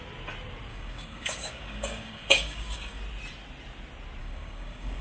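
Roadside street ambience: a steady low rumble with a few sharp clinks or knocks, the loudest about two seconds in.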